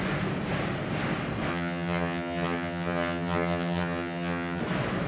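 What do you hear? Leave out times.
Automatic industrial machine running at speed.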